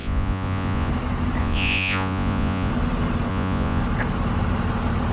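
Steady low hum of vehicle engines and traffic, with one short high-pitched call about one and a half seconds in.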